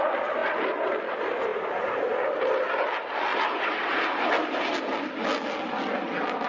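Saab JAS 39 Gripen fighter's single jet engine, a loud, continuous roar as the jet manoeuvres overhead, turning rougher with sharp crackling from about three seconds in.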